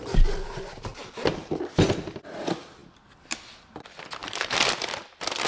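Cardboard boxes being opened and handled: flaps scraping and rubbing, a few sharp knocks of cardboard, and crinkling of packing.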